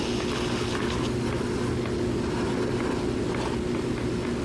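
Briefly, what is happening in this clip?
Aquarium filter running: a steady low motor hum with a watery hiss, and a few faint ticks.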